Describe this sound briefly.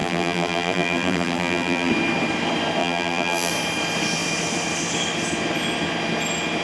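A three-colour roll-fed printing press running: a steady mechanical drone of rollers and drives with several steady whining tones.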